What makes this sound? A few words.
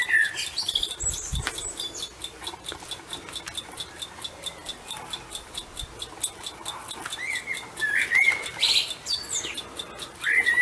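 bird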